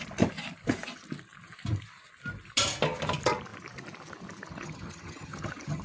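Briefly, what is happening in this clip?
Rice being added to a cast-iron kazan of hot zirvak broth for plov and worked in with a slotted skimmer.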